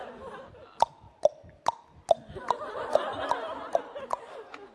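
Studio audience laughter dying away, followed by a run of about nine sharp clicks, a little over two a second, that stop near the end.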